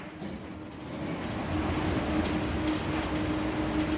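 One handgun shot cracks about three and a half seconds in, echoing briefly in the indoor range, with the fading echo of an earlier shot at the start. Under it runs the steady roar and hum of the range's ventilation.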